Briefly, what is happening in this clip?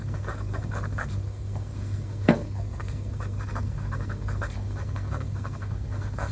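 A marker pen writing Chinese characters on paper: short scratchy strokes in quick runs with brief pauses between characters.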